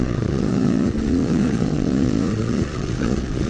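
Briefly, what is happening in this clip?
Yamaha YZ250 two-stroke dirt bike engine, heard close up from the bike itself, revving up and down continually as it is ridden hard along a muddy trail, with wind noise.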